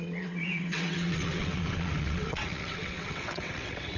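Rusty steel frame bars knocking together as they are fitted at the corners, with one sharp metallic knock about halfway through and a few lighter clicks, over a low rumble that builds from about a second in.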